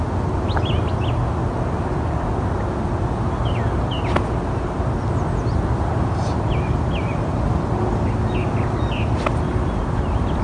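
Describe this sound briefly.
Outdoor ambience.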